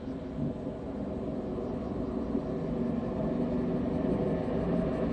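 Boeing 787-8's two Rolls-Royce Trent 1000 turbofans at takeoff thrust during the takeoff roll and rotation: a deep jet rumble growing steadily louder as the airliner approaches.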